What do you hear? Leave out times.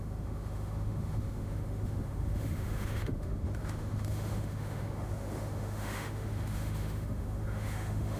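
Sailing yacht's inboard engine running at steady revs while motor sailing: a constant hum under a wash of water and wind noise.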